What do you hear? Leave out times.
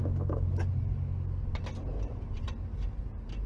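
Scattered metal clinks and light knocks of a fan spacer and bolts being handled at a truck's fan pulley, over a steady low hum.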